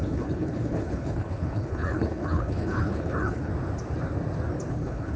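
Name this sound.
bird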